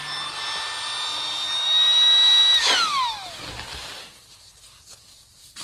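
A small electric motor whining steadily, rising slightly in pitch, then switched off about two and a half seconds in and spinning down with a falling whine.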